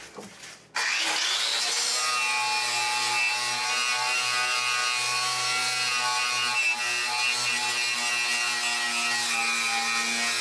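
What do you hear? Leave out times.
Electric angle grinder with a wire brush stripping paint off steel body panel to expose the spot welds.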